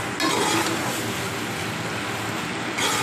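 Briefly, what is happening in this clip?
Shell macaroni and vegetables sizzling in oil in an aluminium pot.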